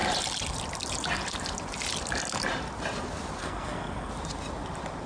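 Water soaking into freshly potted compost, crackling, trickling and dripping, with the busy crackle dying down after about two and a half seconds to a few faint drips.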